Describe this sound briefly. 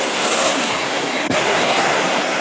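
A mountain stream rushing steadily.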